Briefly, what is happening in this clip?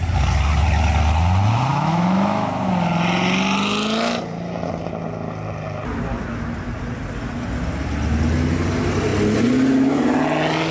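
Cars accelerating away one after another, starting with a Corvette, each engine revving up with its pitch climbing as it pulls off.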